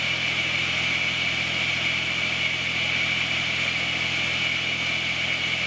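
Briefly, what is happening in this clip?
PTO-driven circular saw spinning with a steady high whine over the tractor's idling three-cylinder Mitsubishi K3B diesel.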